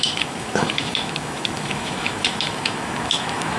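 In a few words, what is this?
twisty puzzle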